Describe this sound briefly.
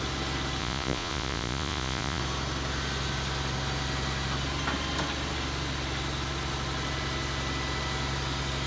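Engine of the heavy machine moving a large boxed oak tree, running at a steady low drone.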